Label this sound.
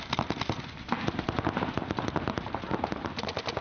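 paintball marker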